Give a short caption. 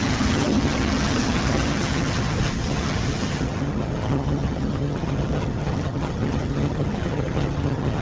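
Motorized watercraft running steadily over the ocean: a steady low hum with rushing water and wind buffeting the microphone.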